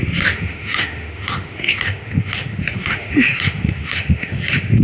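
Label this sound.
animal call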